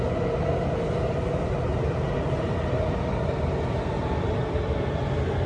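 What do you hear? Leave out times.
Kaohsiung MRT Red Line metro train heard from inside the passenger car running through the tunnel: a steady rumble of wheels on rail under a motor whine that slowly falls in pitch as the train slows for the station.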